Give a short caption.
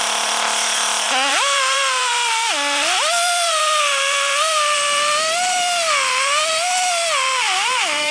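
Chainsaw in an Alaskan-type mill ripping a maple log. Its engine pitch rises and falls continually as it works under load, with several brief sharp dips.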